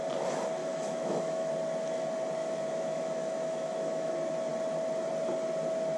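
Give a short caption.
Wire-feed welding torch arcing on thin tinplate in short test runs while the welder's voltage is being set.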